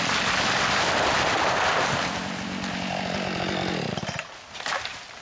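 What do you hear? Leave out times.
Husqvarna 576 XP two-stroke chainsaw running at full throttle in the felling cut.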